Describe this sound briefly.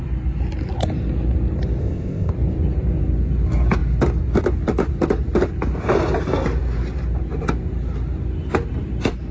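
Hands handling and opening a floral-patterned box on a wooden table.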